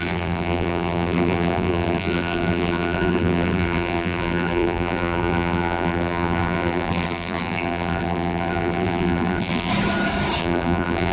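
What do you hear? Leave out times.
Thermoforming packaging machine running through its cycle.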